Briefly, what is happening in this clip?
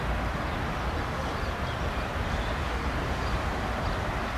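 Beech C90A King Air's twin Pratt & Whitney PT6A turboprops running at taxi power, heard from afar as a steady engine noise.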